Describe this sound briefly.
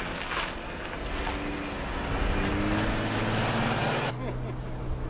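Dodge Grand Caravan minivan driving slowly past close by: tyre and engine noise swell with a low steady hum as it nears.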